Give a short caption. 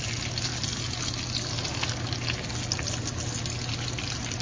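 Chicken shami kebab patties shallow-frying in hot oil in a pan: a steady sizzle with fine crackling, over a steady low hum.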